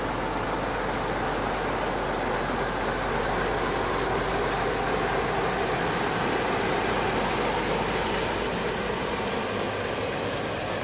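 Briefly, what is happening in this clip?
Heritage diesel locomotive and its train passing.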